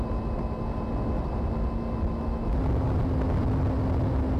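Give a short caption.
2015 Kawasaki Ninja 250's parallel-twin engine running under way.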